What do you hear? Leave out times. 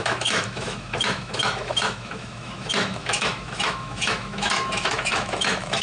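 Photocopier paper-feed rollers being turned and rubbed by hand with a damp cloth.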